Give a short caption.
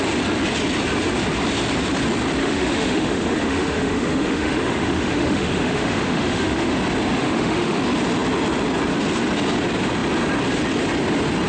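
Freight train cars rolling past close by.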